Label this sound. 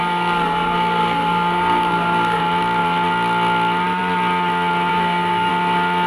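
brush cutter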